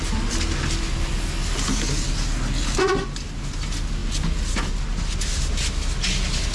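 Mercedes-Benz OH 1526 coach under way: a steady low engine and road rumble with rattling clicks, and one short, loud horn toot about three seconds in.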